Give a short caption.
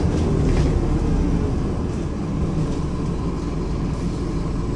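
Scania N230UD double-decker bus, with its five-cylinder diesel, heard from the upper deck while under way: a continuous engine and driveline drone mixed with road rumble and interior rattles.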